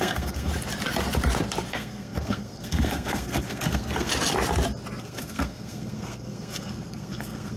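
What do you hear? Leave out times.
Cardboard product box being opened and unpacked by hand: flaps and inner pieces scraping and sliding out, plastic wrapping rustling, and items set down on a table with light knocks, in irregular bursts throughout.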